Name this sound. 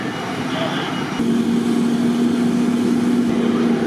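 siren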